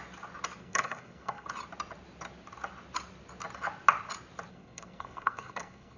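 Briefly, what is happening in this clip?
A metal pick scraping and clicking against the inside of a rusty old lighter body: a long run of small clicks and scrapes.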